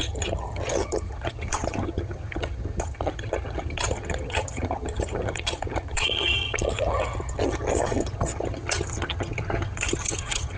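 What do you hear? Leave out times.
Close-miked chewing and biting, a steady run of short, sharp mouth clicks as soft food is eaten.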